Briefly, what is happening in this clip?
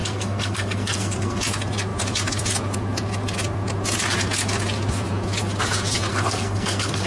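Paper and plastic Blu-ray packaging being handled by gloved hands: a leaflet, sticker sheet and disc case rustle, slide and tap with many small clicks, over a steady low hum.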